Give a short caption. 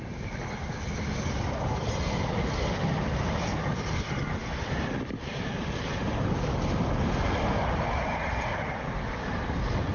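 Container freight train passing close by at speed, its wagon wheels clattering steadily over the rails.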